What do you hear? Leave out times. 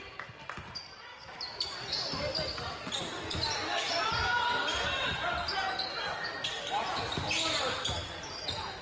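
A basketball being dribbled on a hardwood gym floor, with players and spectators calling out in the echoing hall.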